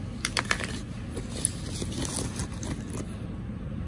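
Small plastic cosmetic tubes and pencils clicking and knocking together as they are handled and rummaged out of a fabric pouch: a quick run of clicks about half a second in, then scattered lighter taps.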